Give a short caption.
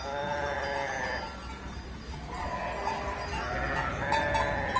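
A large flock of sheep bleating, many calls overlapping one after another, with small bells clinking among them.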